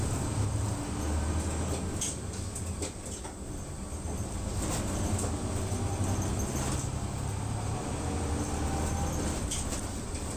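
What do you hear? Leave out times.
Route bus heard from inside the cabin while driving: the engine's low, steady hum under road noise, with a few short clicks and rattles now and then.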